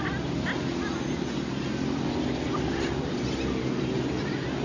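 An engine running steadily with a low, even rumble, with faint voices over it.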